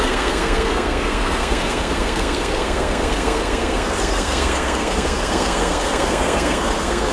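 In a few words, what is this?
ambient soundscape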